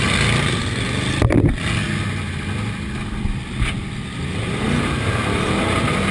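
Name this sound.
car engine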